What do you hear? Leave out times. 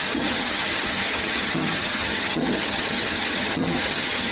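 TGQ 160 saw-blade stone cutting machine cutting through a stone block under water spray: a loud, steady hissing grind.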